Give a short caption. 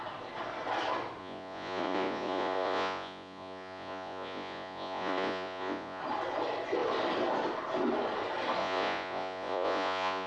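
Water splashing and sloshing as laundry is washed by hand in shallow lake water. The sound comes in uneven swells.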